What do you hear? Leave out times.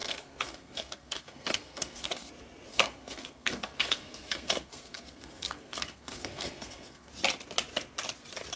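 A deck of round tarot cards being shuffled overhand by hand.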